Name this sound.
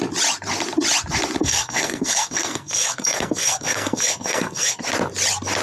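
bicycle pump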